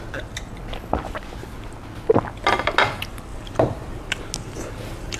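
Sparse light clicks and soft rustling as plastic-gloved hands pull apart a soft sandwich bread.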